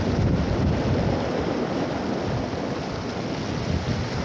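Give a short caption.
Strong wind rushing over the microphone with waves breaking on the beach, swelling and easing several times.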